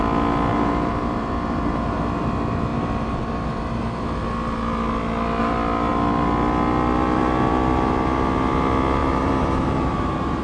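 Motorcycle engine running at a steady road speed, its pitch drifting slightly up and down and easing off near the end, with wind rumble on the helmet-mounted camera.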